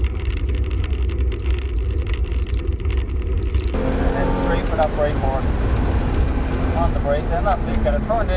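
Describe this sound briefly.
Heavy wind rumble buffeting a bicycle-mounted action camera as it rolls down a road.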